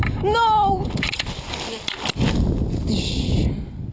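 Wind rumbling over the microphone of a camera carried on a swinging rope jumper. A short wordless voice call comes about half a second in, and a few sharp knocks follow.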